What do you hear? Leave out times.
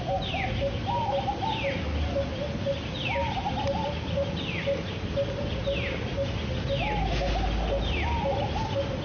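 Outdoor chorus of wild animal calls.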